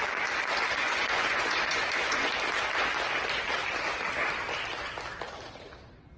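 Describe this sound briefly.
The string ensemble's last chord dies away.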